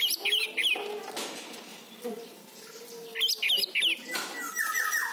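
Orange-headed thrush singing: bursts of quick, sharp, rising and falling whistled notes near the start and again a little before the end, with lower warbled phrases in between.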